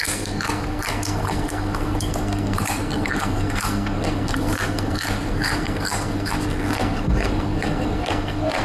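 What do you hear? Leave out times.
Close-miked chewing and biting of a braised lu wei assortment: many sharp, irregular wet mouth clicks, one after another.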